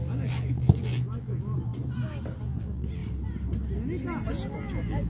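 People chatting and laughing close to the microphone, with one sharp thud about a second in and a steady low hum underneath.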